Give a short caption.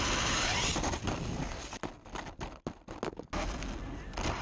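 Onboard sound of a Traxxas 1/16 Mini E-Revo electric RC monster truck driving on asphalt: electric motor and gear whine over tyre and road noise.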